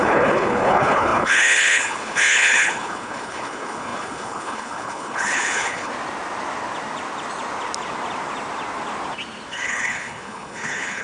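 Crow cawing: two loud caws in quick succession about one and a half seconds in, then a fainter caw and two more faint caws near the end. A steady noise at the start cuts off abruptly just before the first caw.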